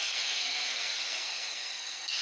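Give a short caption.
Handheld electric stone cutter with a diamond blade cutting into black granite: a loud, high-pitched grinding whine.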